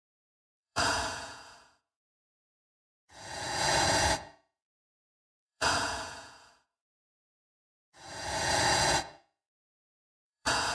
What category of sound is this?
Sound effects > Human sounds and actions